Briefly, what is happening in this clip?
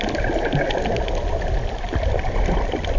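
Muffled underwater sound heard through a GoPro's waterproof housing.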